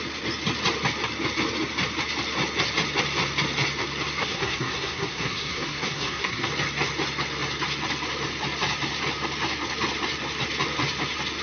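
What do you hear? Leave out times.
Mobile jaw crusher at work: its engine runs steadily while stone clatters continuously through the crusher jaws and off the conveyor into a tractor trolley.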